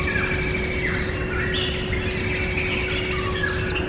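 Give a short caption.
Several wild birds chirping and calling in the trees, short whistled notes repeated again and again without a break, over a steady low hum and background hiss.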